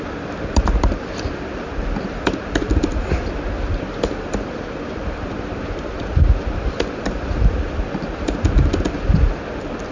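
Typing on a computer keyboard: scattered keystroke clicks in small bursts, with a few dull low thumps in the second half.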